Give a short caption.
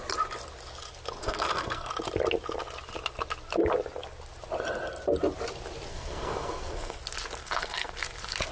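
Close-miked chewing of roast chicken.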